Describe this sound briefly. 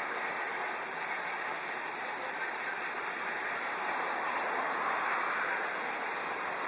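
Steady hiss of steam escaping from a DR Class 52 steam locomotive standing at rest, with no exhaust beats.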